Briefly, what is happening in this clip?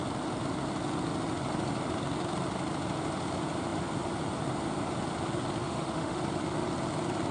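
Engines of motorised wooden fishing boats running steadily under way, a constant drone with a low steady hum through it.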